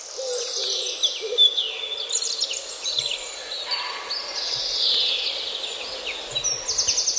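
Birdsong from several birds, short chirps and whistled phrases overlapping, with a rapid trill near the end.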